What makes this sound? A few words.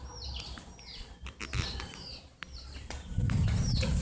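rooster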